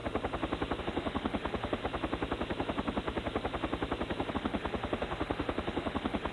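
Mi-8 helicopter in flight: the main rotor beats in a fast, even, steady thumping.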